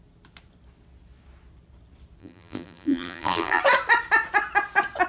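A person laughing hard in a quick run of repeated bursts, about six a second, starting about three seconds in after a near-quiet start.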